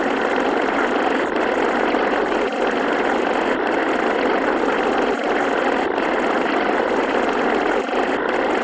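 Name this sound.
masking noise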